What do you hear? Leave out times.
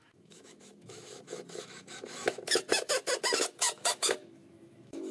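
Cordless drill driving screws through a wooden cleat into a pine planter side, one screw after another.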